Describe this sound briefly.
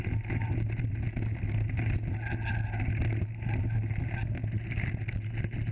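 Mountain bike riding fast down a rough stone trail, heard through a bike-mounted GoPro: a steady low rumble of wind and tyres with constant rattling and clicking from the bike over the stones, and about five short squeals along the way.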